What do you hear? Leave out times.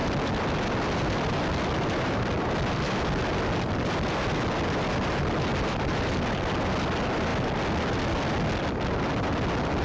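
A moving sleeper train: its running noise mixed with a loud, steady rush of wind buffeting the microphone.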